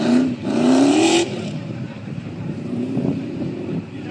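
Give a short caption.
Car engine revved hard over and over while the car does circle work on grass, the revs climbing in repeated sweeps and dropping back, with a few short loud bursts at the highest peaks.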